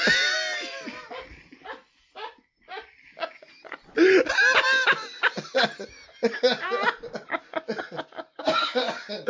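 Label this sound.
laughter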